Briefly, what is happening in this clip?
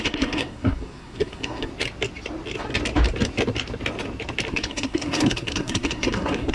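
Hand assembly of a 1/10 scale RC crawler's metal chassis and leaf-spring mounts: irregular clicks, taps and small rattles of screws, nuts and a hex driver against metal and plastic parts.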